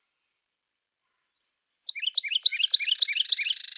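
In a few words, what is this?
animal call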